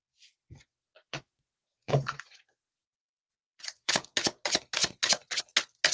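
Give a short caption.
Tarot cards being shuffled by hand: a few scattered card clicks.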